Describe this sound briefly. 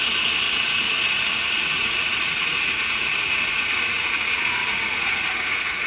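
Bengal hand torch (red-flame firework flare) being lit, with a few clicks and sputters.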